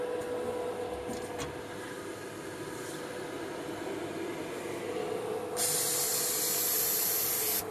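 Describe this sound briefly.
CNC router's automatic tool changer working through a tool change.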